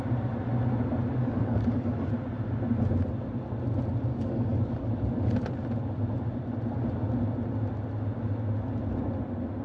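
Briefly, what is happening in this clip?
Steady low rumble of engine and road noise heard inside the cabin of a car being driven, with a few faint clicks.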